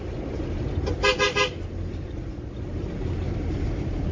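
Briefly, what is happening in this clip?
A vehicle horn tooted in rapid strings of short beeps.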